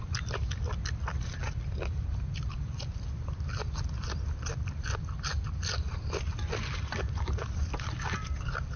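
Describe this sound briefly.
Close-up eating sounds of papaya salad and raw greens.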